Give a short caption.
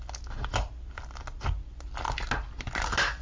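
Thick cream-coloured slime studded with round white beads being pressed, squished and stretched by hand, giving rapid, irregular sticky clicks and crackles.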